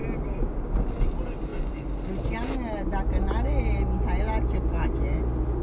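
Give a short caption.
Car engine and road noise heard inside the cabin while driving.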